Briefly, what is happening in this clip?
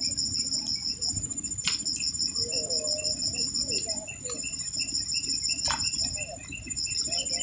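Crickets and other insects chirping.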